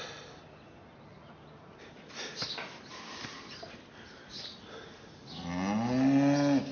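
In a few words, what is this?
cow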